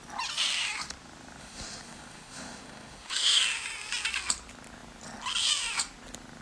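A seal-point kitten meowing three times, a couple of seconds apart, in high, thin calls.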